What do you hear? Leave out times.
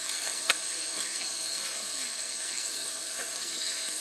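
A steady outdoor chorus of insects calling in high, sustained tones.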